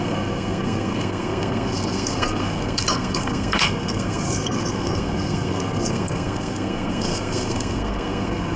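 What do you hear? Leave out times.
A thin metal screwdriver clinks lightly and now and then against the IF transformer cans of a six-transistor AM radio kit board as their cores are adjusted. The clinks come singly and scattered.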